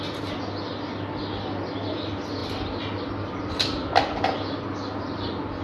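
Three sharp, light clicks in quick succession a little past halfway, from a steel measuring rule being handled and set down against the iron grill scrollwork. Under them runs a steady low hum, with birds calling in the background.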